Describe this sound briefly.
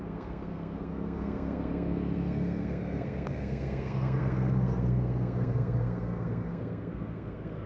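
Road traffic: a vehicle passes close.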